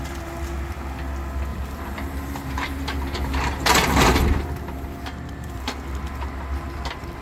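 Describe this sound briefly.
Crawler excavator running steadily with a low engine hum and a steady whine while its bucket digs wet soil out of a drainage trench.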